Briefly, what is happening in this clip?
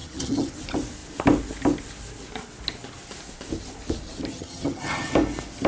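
A whiteboard being wiped clean by hand, a run of repeated rubbing strokes across its surface.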